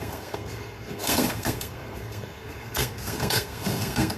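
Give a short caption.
Utility knife slicing packing tape along the seams of a cardboard box: about seven short, sharp scrapes and cuts, spaced irregularly.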